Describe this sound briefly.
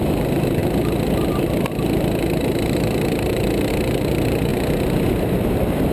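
Racing kart's small engine running at speed, heard close up from the driver's helmet camera.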